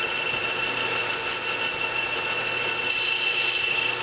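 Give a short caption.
Hendey metal lathe starting up.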